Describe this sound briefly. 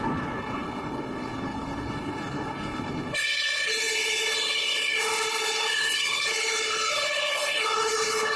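Mercedes-Benz fire engine's diesel engine running as it moves off.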